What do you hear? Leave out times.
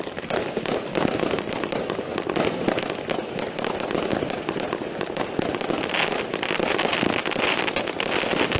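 Hestia Royal Time 146-shot firework cake firing: a dense, continuous run of sharp cracks and crackling pops from the bursting shells.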